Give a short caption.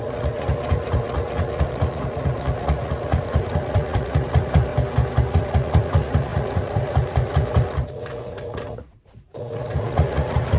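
Domestic sewing machine running at speed for free-motion quilting, its needle stitching in a rapid, even rhythm.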